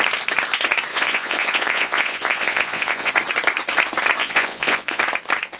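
A small audience applauding, many hands clapping at once, dying away near the end.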